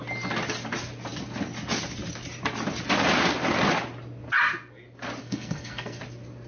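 Small long-haired dog scuffling about, with one short, sharp bark a little past the middle.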